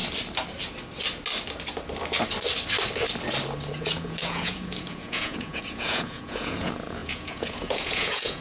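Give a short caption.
A Presa Canario puppy being stroked and handled: soft rustles and scattered clicks of a hand moving over its fur.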